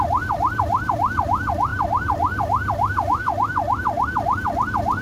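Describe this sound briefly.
Ambulance siren in a fast yelp.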